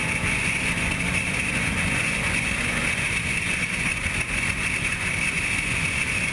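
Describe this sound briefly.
Motorcycle riding at highway speed, heard from the bike: steady wind rush over the microphone with the engine running underneath.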